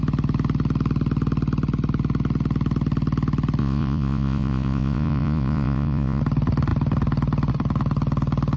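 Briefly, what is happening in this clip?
BMW R nineT's boxer-twin engine idling steadily through a Zard titanium twin slip-on exhaust.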